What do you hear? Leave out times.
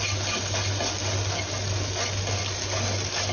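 Scrambled eggs sizzling in oil in a frying pan while a fork breaks them into small pieces, with scattered scrapes and taps of the fork against the pan.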